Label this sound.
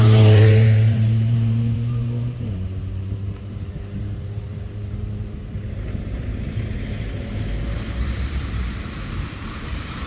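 motorcycle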